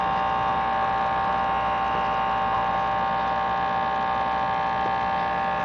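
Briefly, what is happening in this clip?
Steady electrical hum made of several high tones held together.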